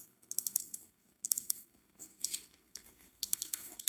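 Pen writing on paper by hand: quick runs of short, scratchy strokes, with brief pauses between the letters and words.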